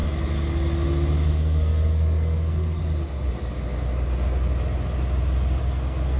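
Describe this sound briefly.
Ride in a city bus: steady low rumble of the engine and road noise, with engine tones shifting in pitch as the bus speeds up and slows.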